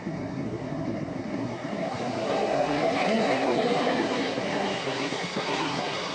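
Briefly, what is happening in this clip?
Class 60 diesel locomotive's train of biomass hopper wagons passing close by.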